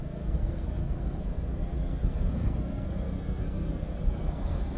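Motorcycle being ridden at steady road speed: a constant engine drone mixed with wind rush over the microphone.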